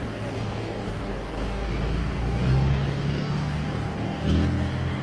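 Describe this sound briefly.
John Deere farm tractor engine running under load as it pulls a weighted sled.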